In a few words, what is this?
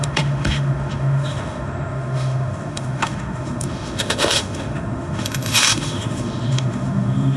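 cleaver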